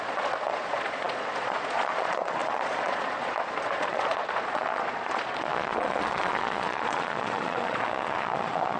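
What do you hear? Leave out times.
Gravel crunching and crackling under a pickup truck's tyres as it moves over a gravel driveway.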